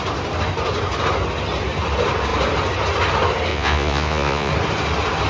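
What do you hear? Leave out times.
Big Thunder Mountain Railroad mine-train roller coaster cars running along the track, heard from on board: a steady rumble and rattle with a few sharp knocks.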